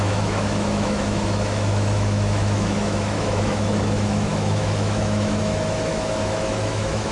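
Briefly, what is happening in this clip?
Kinkisharyo light rail car running along the track, heard inside the passenger cabin: a loud, steady rumble with a strong low hum.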